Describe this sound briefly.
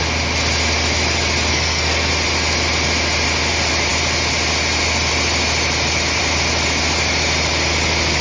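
Large band sawmill running steadily as it slices a trembesi (rain tree) log into a slab: a loud, even machine drone with a low hum and a high whine.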